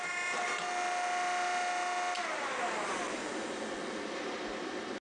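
Hydraulic forging press's electric pump motor whining steadily. About two and a half seconds in it is switched off and spins down, its whine falling in pitch and fading into a hiss.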